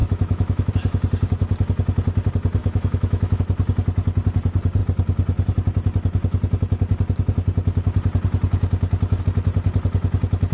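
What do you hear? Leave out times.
Ram 3500's Cummins turbo-diesel engine idling, a steady low rumble with a fast, even pulse.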